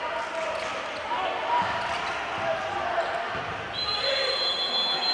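Handball being played in a sports hall: the ball bouncing on the court under crowd voices, then a referee's whistle blown in one long steady blast from a little past three and a half seconds in, stopping play.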